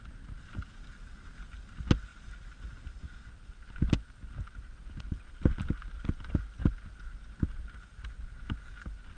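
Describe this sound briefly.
Mountain bike ridden over a loose-gravel forest trail, heard from an onboard GoPro: a steady low rumble of tyres and movement, broken by frequent irregular sharp knocks and rattles as the bike goes over bumps.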